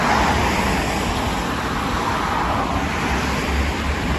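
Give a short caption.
Shinkansen trains running across a concrete river viaduct: a steady rumbling rush of passing bullet trains.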